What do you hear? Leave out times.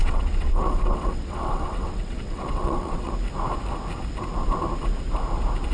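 Mountain bike riding down a sandy dirt trail, heard through an action camera on the bike or rider.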